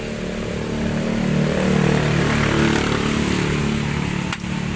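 A motor vehicle's engine passing by, swelling in the middle and easing off. About four and a half seconds in there is a single sharp shot from an airsoft pistol.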